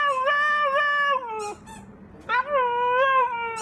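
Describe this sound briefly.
Siberian husky singing: long, wavering howl-like phrases that slide up and down in pitch, about five of them with short breaks in between.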